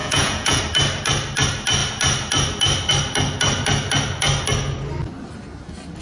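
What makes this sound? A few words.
hammer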